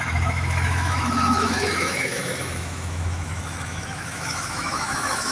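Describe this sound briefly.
Tractor engines running as tractors drive past one after another.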